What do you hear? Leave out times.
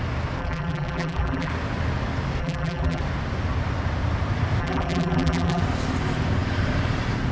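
Steady street traffic noise from passing cars and motorbikes.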